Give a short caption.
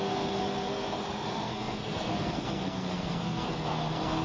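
Race car engine heard from inside the cabin on track, running hard and holding high revs, with a few spots where the pitch falls away as the driver lifts and changes down, under loud road and wind noise.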